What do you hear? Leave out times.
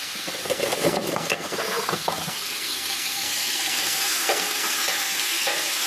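Ground beef frying in hot oil in a large pot, sizzling steadily.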